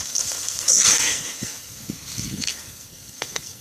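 Rustling and knocking as a handheld camera is pushed through leafy garden plants, loudest about a second in, with a few sharp clicks later.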